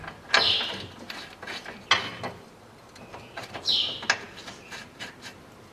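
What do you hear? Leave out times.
Hand ratchet wrench clicking and metal clinks as bolts are fitted and run in to fasten a steel crossmember brace under a car.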